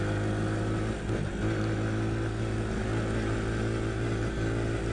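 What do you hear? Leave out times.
Yamaha Raptor 700R quad's single-cylinder engine running under way at a fairly steady pitch. The engine note drops and picks up again several times as the throttle or gear changes.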